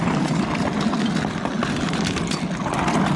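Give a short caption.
Skateboard wheels rolling on a concrete sidewalk: a steady low rumble broken by scattered sharp clacks.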